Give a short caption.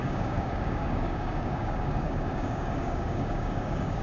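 Steady road and engine noise of a car driving along behind a group of cyclists, with no change in pitch or level.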